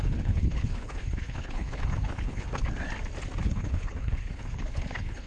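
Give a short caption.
Mountain bike rolling fast down a rocky trail: tyres crunching and knocking over loose rock.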